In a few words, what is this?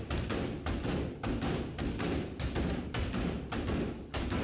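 punching bag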